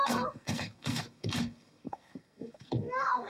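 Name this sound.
child laughter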